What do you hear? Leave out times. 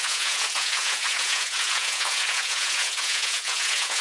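Water from submersible arching fountain jets splashing down onto a concrete deck and into a pool: a steady hiss of falling water dotted with many small splashes.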